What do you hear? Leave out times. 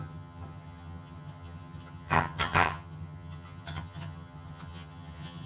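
Wire whisk clinking and scraping against a glass mixing bowl while stirring butter into seasoned stuffing crumbs, in scattered clinks and taps, with a steady low hum underneath.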